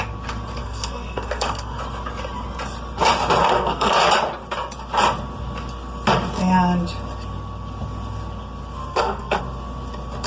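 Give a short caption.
Scattered clicks and light knocks of kitchen items being handled on a countertop as hand-mixer beaters are lifted from a bowl of frosting.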